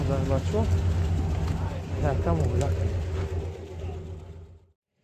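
A car engine idling steadily, with people talking over it twice. The sound fades out to silence shortly before the end.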